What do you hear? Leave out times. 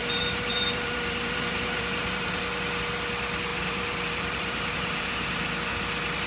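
Fire truck turntable ladder in operation: the truck's engine runs steadily with a constant hum while the ladder is moved.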